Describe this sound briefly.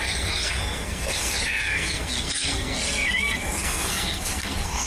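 Small birds chirping in short bursts of quick, high twittering.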